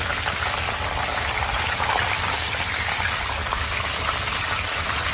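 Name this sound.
frying oil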